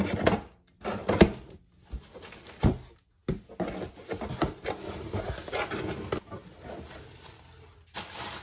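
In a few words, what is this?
scraping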